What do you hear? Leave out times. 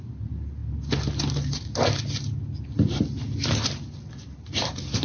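A bull terrier and a puppy sniffing and shuffling at a wire pen on dry leaves: a run of short, scratchy rustling noises over a low steady hum.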